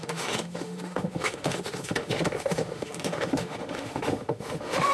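Cardboard doll box and its plastic packaging being handled: a run of quick clicks, taps and rustles as the box is opened, with a longer scraping rustle near the end as the inner tray slides out.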